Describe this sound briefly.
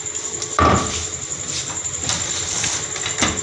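Steady, rapid high chirping of crickets.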